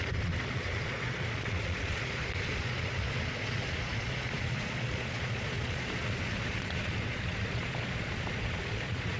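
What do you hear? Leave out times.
Steady rain falling, a continuous even hiss with a few faint taps.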